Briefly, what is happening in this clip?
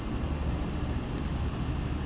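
Steady low rumble and hiss of distant traffic and city background noise, even throughout with no distinct events.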